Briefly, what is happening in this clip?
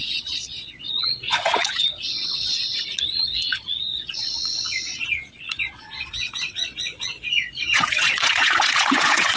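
Water splashing and dripping as a fishing net with fish in it is hauled up over the side of a wooden boat.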